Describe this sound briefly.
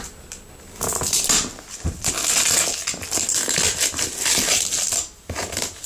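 A cardboard delivery box being opened by hand.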